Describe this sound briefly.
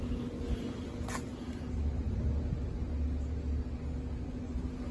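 A steady low hum from nearby equipment under a low rumble.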